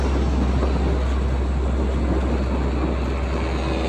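Motorcycle riding at a steady cruising speed: a steady low engine drone under even road and wind noise.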